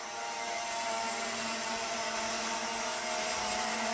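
Holy Stone HS440 mini quadcopter's propellers and motors buzzing steadily in flight as it flies its automatic circle-fly manoeuvre, growing a little louder about a second in.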